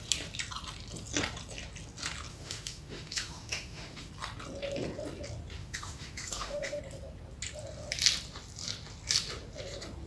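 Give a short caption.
Close-up eating sounds: irregular crisp crunches and wet chewing as crispy dry-fried salted fish and raw young jengkol are chewed with rice.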